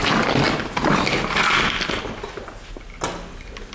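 Scuffing and rustling noises from footsteps and handling as someone moves with the camera through a gutted building. There are a few rough, noisy scrapes, the loudest about one and a half seconds in.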